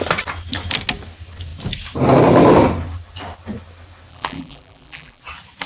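Pages of a thick paper case file being handled and turned close to the microphone: scattered papery clicks and one loud rustle about two seconds in, over a steady low hum.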